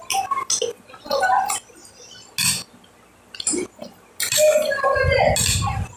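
Metal fork clinking against a glass plate in short, scattered clicks, one sharp clink about two seconds in, with chewing and mouth sounds between.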